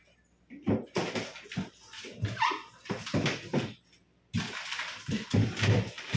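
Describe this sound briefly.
Plastic bags of pap rustling and crinkling as they are handled and pulled off a fridge shelf.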